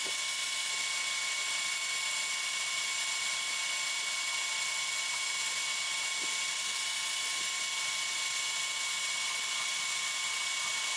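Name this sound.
metal lathe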